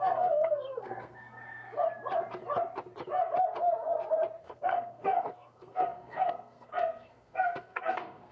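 Chickens calling over and over, short pitched calls about two a second, one sliding down in pitch near the start, with the tapping of a kitchen knife chopping kangkong leaves on a plastic cutting board.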